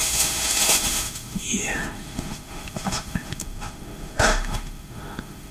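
Plastic shrink wrap crinkling and tearing as it is peeled off a multi-disc plastic case, then quieter handling. A single sharp plastic click about four seconds in, as the case is snapped open.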